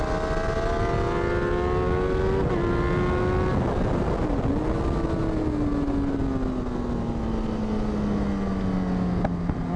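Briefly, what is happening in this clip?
Kawasaki ZX-10R superbike's inline-four engine on a flat-out track lap, with loud wind rush. It revs up and shifts up through the gears.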